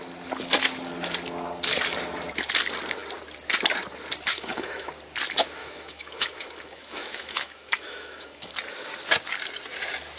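Irregular wet squelching and splashing of footsteps in soft, waterlogged glacial marine clay and mud, with many short sharp slaps and sucks.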